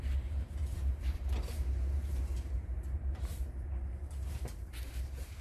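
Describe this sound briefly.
Footsteps crunching irregularly on dry sand and brittle dry brush, over a steady low rumble.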